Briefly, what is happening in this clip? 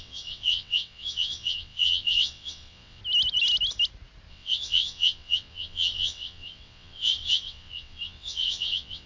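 Rain quail calling: loud, short, high metallic notes repeated in quick runs with brief pauses between runs, over a steady low background rumble.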